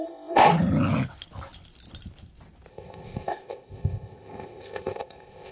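Dogs playing: a high drawn-out whine, cut off about half a second in by one short, loud bark, then quieter scuffling and small whimpers.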